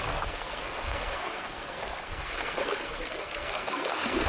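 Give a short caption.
Small waves lapping at a shallow, chalky lake shore, a steady wash of water. Low rumbles on the microphone come and go.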